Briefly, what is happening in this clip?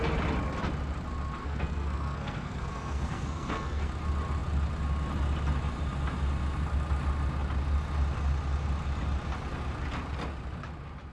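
Heavy construction machinery running with a low diesel rumble.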